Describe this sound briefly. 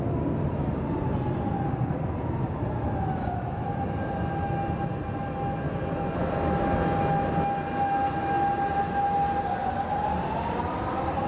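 Lisbon Metro train running, with a loud rumble and clatter of wheels on rail.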